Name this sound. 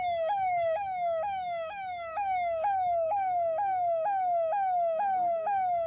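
siren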